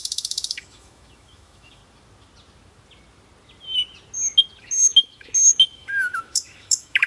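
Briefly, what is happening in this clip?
Birds chirping and tweeting, with bursts of high insect buzzing that start and stop sharply.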